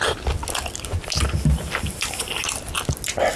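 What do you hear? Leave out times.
Close-miked eating: crunchy bites into Kyochon Honey Combo fried chicken and chewing of spicy tteokbokki rice cakes. The sound is a steady run of small crackles and mouth sounds.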